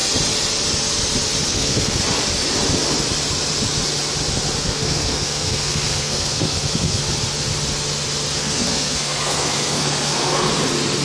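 Self-service car wash pressure washer spraying: a steady, loud hiss of the high-pressure water jet, with a low steady hum underneath.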